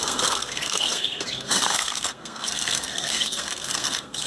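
Heavy-duty aluminium foil being crumpled and twisted shut by hand to seal a food parcel: a continuous crinkling crackle, with a brief lull about two seconds in.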